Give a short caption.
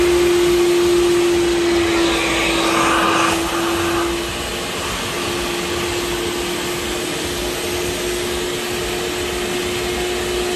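Kärcher Puzzi 10/1 spray extractor's suction motor running steadily with a constant whining hum, as its upholstery nozzle sucks dirty water out of a car seat's fabric.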